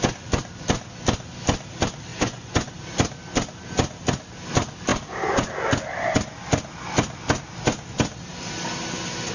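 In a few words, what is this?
fastening gun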